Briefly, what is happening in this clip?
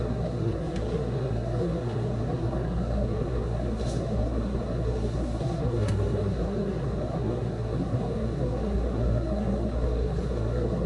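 Record packaging and paper inserts being handled: scattered light clicks and rustles.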